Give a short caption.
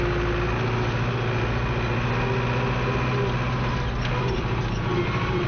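Zetor 7245 tractor's diesel engine running steadily as the tractor drives, heard from inside the cab.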